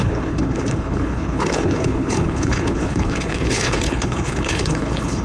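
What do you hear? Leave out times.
Kitchen tongs stirring and lifting cooked crabs out of a pot of broth.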